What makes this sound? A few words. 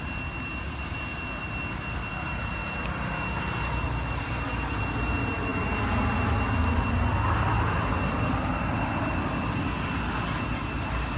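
ambient noise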